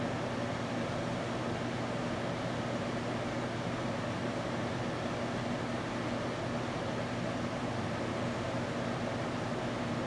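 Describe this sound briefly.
Steady rushing hiss of a lampworking torch flame, with a faint low hum underneath.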